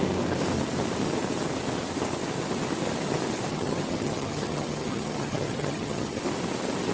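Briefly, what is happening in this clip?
Heavy rain falling steadily on window glass, a dense even hiss.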